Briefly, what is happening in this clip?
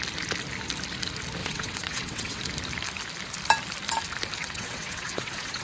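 Chicken and sausages sizzling in a frying pan over a campfire. A steady frying hiss starts as the meat goes into the hot pan and grows a little louder, with a few scattered pops.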